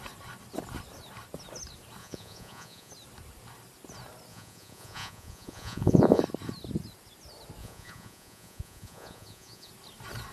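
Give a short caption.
Small birds chirping off and on in the background.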